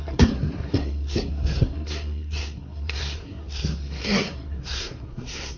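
Quick, regular scraping strokes of a grooming tool over a horse's coat, about two or three a second, pulling out loose hair from a heavily shedding coat.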